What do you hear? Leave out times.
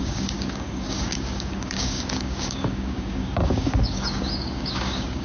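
Sketchbook paper pages and a clear plastic sleeve being handled and turned.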